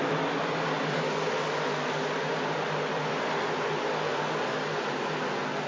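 A full field of 358 small-block V8 dirt modifieds at full throttle just after the start, many engines blending into one loud, steady sound.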